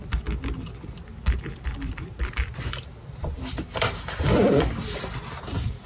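Light taps and clicks of desk work, such as a stylus or pen on a tablet and small objects being handled, with one sharper click about three and a half seconds in followed by a short rustle.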